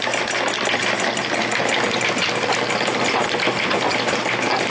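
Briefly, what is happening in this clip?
Homemade plywood pad dye machine running, driven by an old electric motor through belts and pulleys: a steady, dense mechanical clatter of belts, pulleys, gears and rollers over a low hum.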